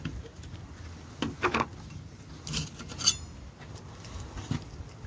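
Light clinks and knocks of a camping stove's cook pot and its lid being handled: the pot lifted off the gas stove and the lid set down on a wooden bench. A handful of separate small knocks, the sharpest a bright metallic clink about three seconds in.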